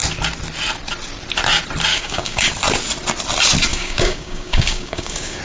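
Fingernails picking and scratching at the plastic shrink wrap on a hardcover book: faint, scattered crinkles and small ticks, a few times.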